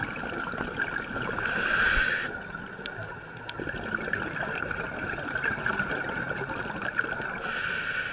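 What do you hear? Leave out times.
Scuba regulator breathing heard underwater: continuous bubbling and gurgling under a steady high whine.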